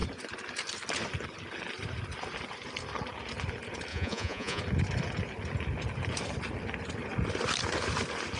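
Off-road electric unicycle rolling over rough ground: irregular knocks and clatter of the tyre and machine over the trail, with sharp clicks now and then.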